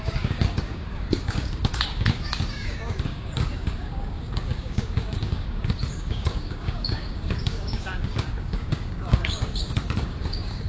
大安森林公園, 大安區 Taipei City - Next to the basketball court
Next to the basketball court, in the park